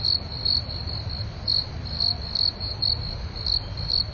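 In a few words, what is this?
cricket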